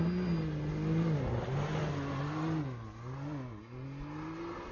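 Off-road vehicle engine revving unevenly under load, its pitch rising and falling several times as the throttle is worked, with a string of quick dips in the second half.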